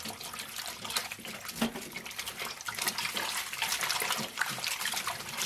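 Water splashing and sloshing in a stainless steel bowl as rubber-gloved hands rub and swish fresh dureup (Japanese angelica tree shoots), with tap water running into the bowl. One stronger splash about one and a half seconds in.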